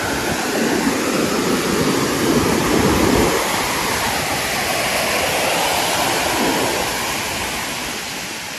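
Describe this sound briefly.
Surf breaking and washing up a sandy beach, with wind buffeting the microphone.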